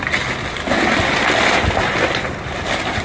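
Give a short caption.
Black plastic garbage bag rustling and crinkling as hands rummage through the things inside it, with small knocks of items being shifted.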